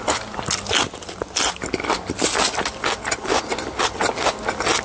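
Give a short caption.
A person eating close to the microphone: biting and chewing with many small crunches and clicks, and scraping against a food container.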